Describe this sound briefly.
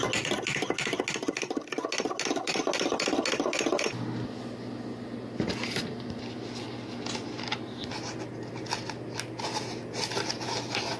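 Kitchen handling sounds of making hot cocoa.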